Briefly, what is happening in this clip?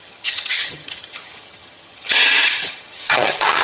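Manual heavy-duty staple gun firing staples through upholstery fabric into a wooden seat base.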